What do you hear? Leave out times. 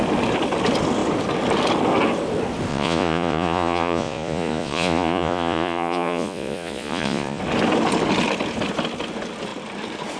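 Mountain bike riding fast down a dirt jump trail: steady tyre and wind noise, broken by rattles and thuds from landings and rough ground.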